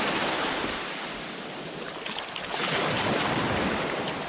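Small waves breaking and washing up a pebble beach around a wader's legs in the shallows: a surge at the start that fades, then another wave washing in about three seconds in.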